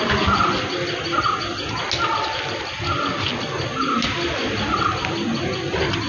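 A bird repeating a short call note about once a second, with two sharp clicks, one a little over one and a half seconds in and one about four seconds in.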